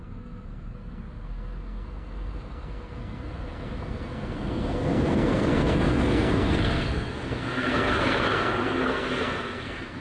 haan, brücke flurstrasse, zugverkehr
zugausfahrt, nachmittags
- soundmap nrw
project: social ambiences/ listen to the people - in & outdoor nearfield recordings
brücke flurstrasse an der bahnlinie